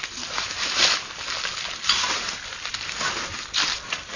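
Irregular rustling and crackling of dry vegetation being pushed through, with sharper rustles about once a second.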